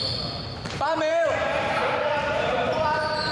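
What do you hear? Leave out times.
A basketball bouncing on a wooden sports-hall floor during a game, mixed with players' voices and calls echoing in the large hall.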